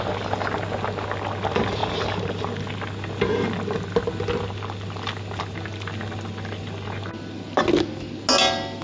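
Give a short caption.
A pan of water with sliced vegetables at a rolling boil, bubbling steadily.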